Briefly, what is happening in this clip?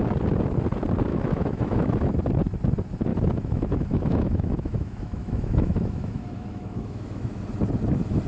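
Suzuki V-Strom motorcycle riding along, with its V-twin engine running under steady wind rush on the microphone.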